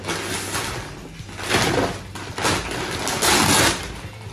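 Gift packaging rustling and crinkling as it is opened, in about four short bursts, the loudest near the end.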